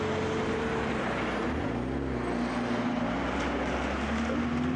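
Nissan Skyline R34 GT-R's twin-turbo straight-six running as the car pulls out and leaves, its engine pitch dipping and rising unevenly, with a climb near the end.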